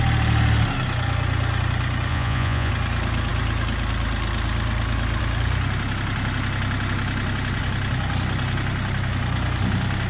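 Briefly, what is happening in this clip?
Ford 1710 compact tractor's three-cylinder diesel engine running under load as the front loader works, rising and falling in loudness.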